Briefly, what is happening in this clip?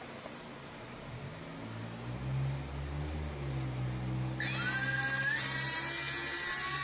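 Twin 30 mm electric ducted fans, driven together on a single throttle channel, spooling up from a low hum to a loud high-pitched whine. The pitch climbs slowly.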